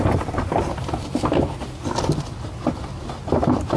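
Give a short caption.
Gloved hands handling a plastic car airbox and a drop-in panel air filter: irregular plastic clicks, taps and light scraping.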